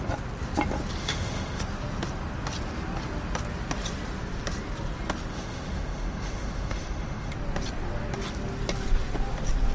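Metal spoon clinking and scraping against a stainless steel bowl while banana pieces are stirred through thick batter: a scattered run of light clicks, over a low rumble that grows louder in the second half.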